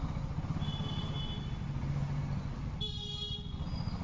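KTM Duke 390's single-cylinder engine running steadily at low speed. About two and a half seconds in, a horn honks once for under a second.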